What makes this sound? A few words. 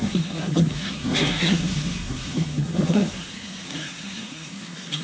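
fishing reel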